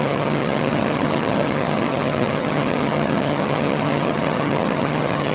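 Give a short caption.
Steady rush of a rocky mountain stream's water pouring over small cascades and falls.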